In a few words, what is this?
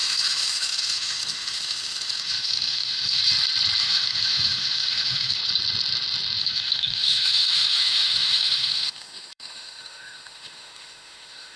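frying oil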